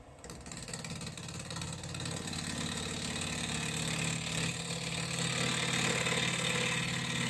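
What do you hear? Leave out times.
Turning tool cutting into a spinning hazel blank on a Record Power wood lathe, shavings flying, a rough scraping cut. It comes in three passes.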